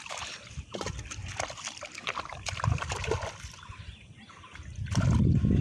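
Shallow muddy paddy-field water splashing and trickling as a caught catfish is handled and set down in the water, with sloshing from wading. Near the end a louder low rumble sets in.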